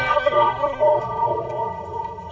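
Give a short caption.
Seiko 30-day mechanical wall clock striking the hour on its gong rods.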